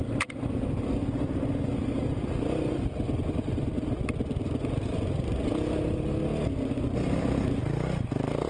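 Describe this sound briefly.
Off-road motorcycle engine running under the rider, its note rising and falling with the throttle, with dirt and clatter from the trail.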